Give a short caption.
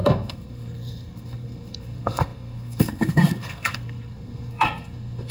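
Clinks and knocks of a blender jar, its lid and kitchen utensils being handled on a table, coming in several quick clusters over a faint steady low hum.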